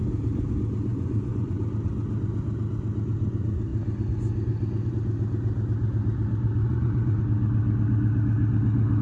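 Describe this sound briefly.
2000 Ford Mustang GT's 4.6-litre V8 idling steadily.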